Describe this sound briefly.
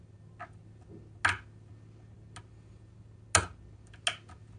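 Small metallic clicks and ticks, irregular, from a hook pick working the pin stack of an ASSA Guideline lock cylinder under a tension tool.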